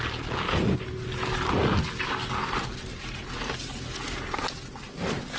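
Carabao (water buffalo) breathing and snuffling right at the microphone while it grazes: a few loud puffs of breath, the loudest a little over one and a half seconds in.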